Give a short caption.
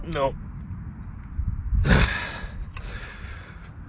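A man's heavy breaths and exhales of effort, several in a row, as he strains on a wrench against a rusted, seized bolt that will not turn.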